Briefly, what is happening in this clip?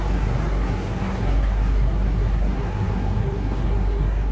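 Steady low drone of a lake cruise ship's engines heard from its open deck, with a faint steady whine above it and an even rush of wind and water.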